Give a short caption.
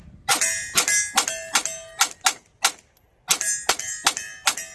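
Wind buffeting the microphone.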